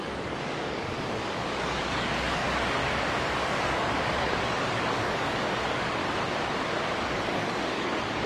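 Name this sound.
ambient noise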